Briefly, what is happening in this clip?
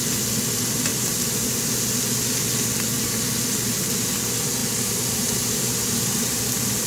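Beef, pine mushrooms and garlic sizzling steadily in a frying pan over a steady low hum.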